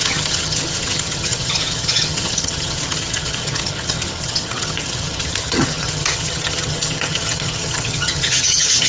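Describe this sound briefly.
Sliced meat sizzling on an electric tabletop grill plate: a steady frying hiss with scattered sharp pops and clicks.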